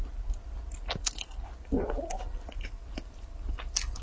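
Close-miked chewing of a soft, crumbly Chinese mooncake, with scattered small wet mouth clicks and a brief fuller mouth sound about two seconds in, over a steady low hum.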